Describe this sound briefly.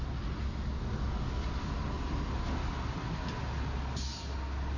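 Rainy city street traffic: a steady hiss of rain and tyres over the low rumble of engines.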